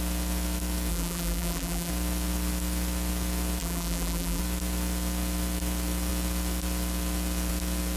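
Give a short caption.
Steady electrical hum and hiss from VHS tape playback with no program sound.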